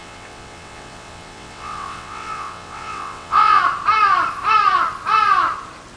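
A crow cawing seven times in an even series, about one and a half seconds in: three fainter caws followed by four loud ones, each call dipping in pitch at its end.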